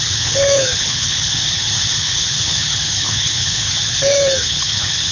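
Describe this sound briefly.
Steady outdoor background hiss with a low rumble underneath.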